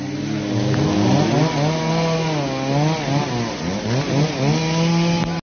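Chainsaw engine running and revving up and down repeatedly while cutting a storm-felled tree, then stopping abruptly near the end.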